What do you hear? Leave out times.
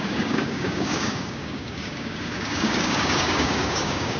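Freight train cars rolling past at close range: a steady rumble of steel wheels on rail, with repeated clickety-clack as the wheels cross rail joints.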